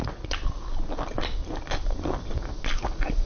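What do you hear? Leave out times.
Close-miked crunchy bites and chewing of crisp fried crumb-crusted bread, with irregular sharp crackles throughout.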